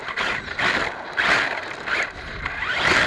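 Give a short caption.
On-board sound of an XTM XT2E electric RC buggy driving on tarmac, recorded by a keychain camera on the car: a motor whine rising and falling with the throttle over rough tyre and wind noise.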